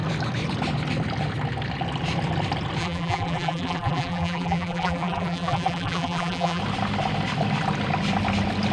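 Hand sprayer spraying liquid over a potted plant's leaves and soil: a steady, wet, trickling hiss.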